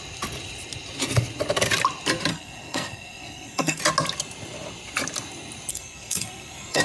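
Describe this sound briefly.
A metal utensil clinking and scraping against stainless-steel pots in irregular knocks, as cooked oxtails are lifted from one pot into another.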